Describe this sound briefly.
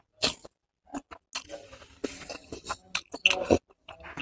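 Close-miked mouth sounds of eating chowmein noodles: slurping a forkful in and chewing, with irregular wet smacks and clicks.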